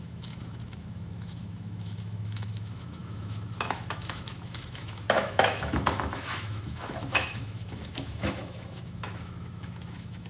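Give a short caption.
Nylon webbing strap rustling and sliding, with plastic buckle and tri-glide clicks and light taps against a rigid MOLLE panel, as the strap is threaded through the panel's slots, in scattered bursts over a steady low hum.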